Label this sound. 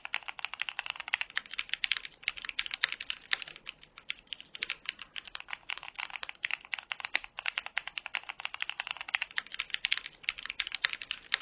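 mechanical keyboard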